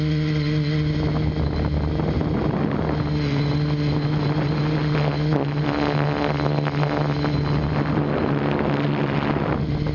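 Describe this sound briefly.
Motor of an FPV radio-controlled model running steadily, heard through its onboard camera, with one steady hum and overtones.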